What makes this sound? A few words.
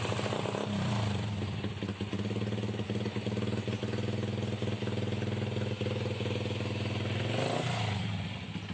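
motorcycle engine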